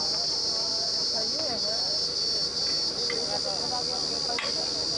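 A loud, steady, high-pitched chorus of insects shrilling, briefly dipping a few times, with faint voices beneath it and a sharp click about four and a half seconds in.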